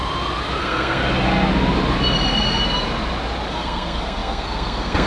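A faint emergency-vehicle siren, its tone rising again and again about once a second, over the steady low rumble of a vehicle.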